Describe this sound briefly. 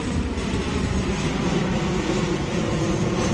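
Jet airliner flying low overhead on its approach to land.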